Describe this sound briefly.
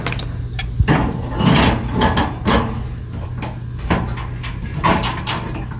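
Metal scraping and clicking as pliers work the bent end of a Coleman camp stove's steel wire grate at its mounting point. A string of short, irregular scrapes and rattles.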